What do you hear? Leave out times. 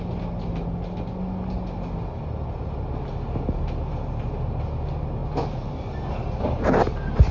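Diesel engine of an SMRT MAN A95 double-decker bus heard from inside the cabin.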